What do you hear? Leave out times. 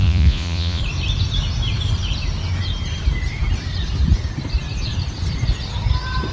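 Small birds chirping throughout over a low rumble.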